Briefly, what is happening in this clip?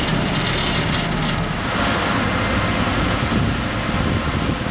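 Ferry at sea heard from the open deck: a steady low engine drone under the hiss of wind and rushing water.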